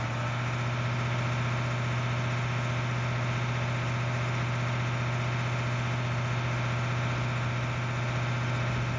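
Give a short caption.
The Caterpillar 3208 V8 diesel of a digger derrick truck, running steadily.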